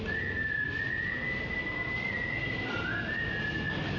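A person whistling a tune in long held notes: one note starts about a quarter second in and wavers slightly for over two seconds, and another begins near the end, rising in pitch.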